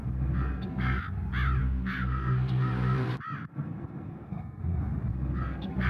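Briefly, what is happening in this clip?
Sound-collage intro of a noise-drone track.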